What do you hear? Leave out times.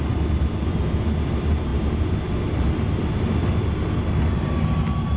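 Airflow rushing over the canopy of a DG1000 glider in flight, heard inside the cockpit as a steady low rumble.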